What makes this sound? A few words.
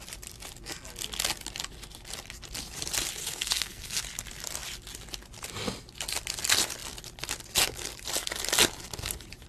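card pack wrapper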